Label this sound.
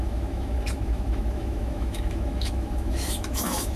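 slurping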